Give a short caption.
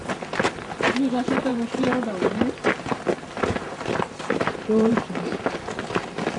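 Footsteps of people walking down a forest trail.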